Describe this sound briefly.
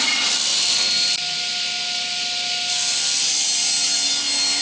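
Table saw running and cutting plywood: a steady motor whine under the noise of the blade going through the sheet.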